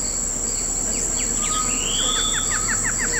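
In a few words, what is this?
insects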